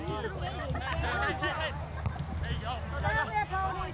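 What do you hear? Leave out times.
Indistinct voices of players and spectators calling out, several at once and overlapping. A few short sharp knocks cut through.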